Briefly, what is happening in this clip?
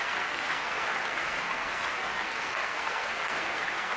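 Audience applauding after an orchestral performance, a dense, steady clapping that keeps up at an even level.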